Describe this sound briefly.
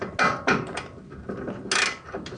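Irregular metal clicks and knocks from a wrench being fitted to and worked on the 18 mm lower shock-absorber mounting bolt under a Ford F-150's front suspension. The bolt does not come loose.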